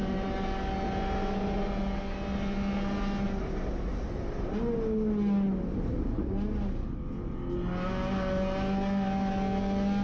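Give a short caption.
Onboard sound of a B-Spec subcompact race car's four-cylinder engine pulling hard at high revs, its pitch climbing slowly between gear changes.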